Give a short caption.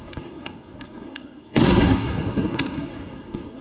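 Aerial firework shells bursting in a night display. A few small crackling pops sound as the echo of an earlier burst fades.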